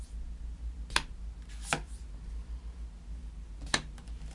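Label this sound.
cards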